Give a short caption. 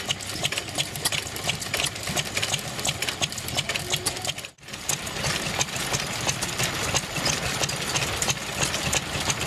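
Several small vintage stationary engines running in turn, each with a fast, even mechanical clatter.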